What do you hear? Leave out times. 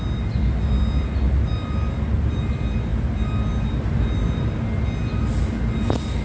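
Doosan D160S forklift's diesel engine running steadily at idle, a low even rumble.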